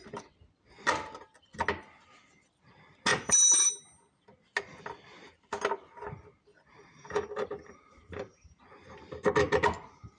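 Steel combination spanner working a rusty nut and bolt off an underbody bracket, giving irregular metal clinks and knocks. One hit rings out brightly about three seconds in, and a quick cluster of clinks comes near the end as the bolt comes free.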